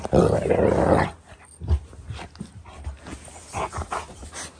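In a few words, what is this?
dog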